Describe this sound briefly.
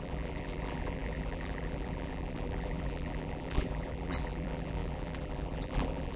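Steady low engine rumble, as of a truck idling, with a few dull thumps of watermelons being set down in the truck bed.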